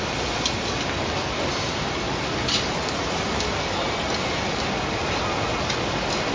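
Scallops in their shells and split prawns sizzling on a grill: a steady hiss, with a few sharp clicks about a half and two and a half seconds in.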